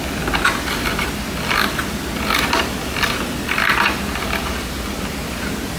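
Brightness dial on a Neewer RGB660 LED light panel being turned down, its detents giving faint runs of small clicks for a few seconds.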